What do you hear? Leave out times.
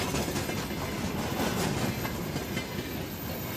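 Freight train of open-top gondola wagons rolling past close by: a steady rumble of steel wheels on rail, with repeated clacks as the wheelsets pass over rail joints.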